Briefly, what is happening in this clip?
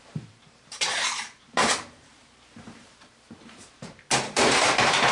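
Hard clattering and knocking of sample holders being handled on a metal scent-screening rack.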